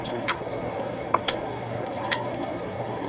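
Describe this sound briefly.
Pushbuttons on a Blaupunkt Monterey SQR 23 car radio being pressed one after another, giving a string of faint, irregularly spaced clicks over a low steady hum. The buttons are hard to press after their pads were re-glued.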